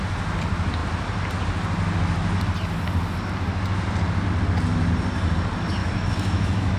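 EMD GP40-2 diesel locomotive's 16-cylinder 645 engine running with a steady low drone as the unit rolls slowly.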